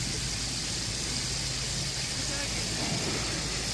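Chicken pieces deep-frying in a pan of hot oil over a charcoal fire: a steady sizzling hiss.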